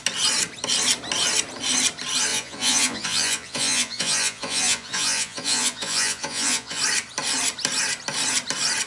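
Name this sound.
knife sharpener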